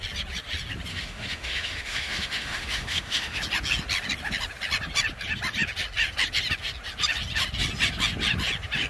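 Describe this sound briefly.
A flock of gulls and feral pigeons crowding over food.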